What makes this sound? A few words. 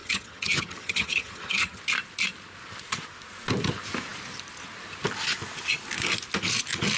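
fish scaling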